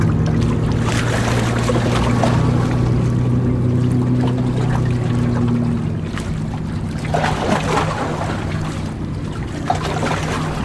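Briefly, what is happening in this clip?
Harbour tour boat's engine running with a steady low drone, with water swishing and splashing along the hull.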